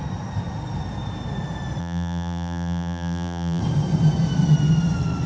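Atlanta Streetcar (Siemens S70 tram) pulling into a stop: a high electric whine from its drive falls slowly in pitch as it slows, over a low rumble of wheels on rail that swells near the end.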